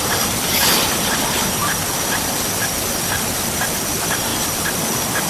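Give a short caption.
Steady, even hiss of background noise.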